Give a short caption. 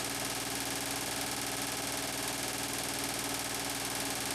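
Beko WTK104121W washing machine giving off a steady mechanical hum with a strong low tone, unchanging throughout, while its drum stands still with water in it rather than tumbling or spinning.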